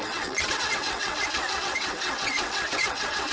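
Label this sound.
truck engine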